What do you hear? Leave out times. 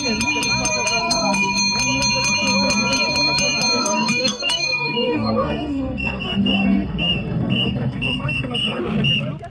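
Hand bell rung rapidly and without pause to signal the last lap of a track race.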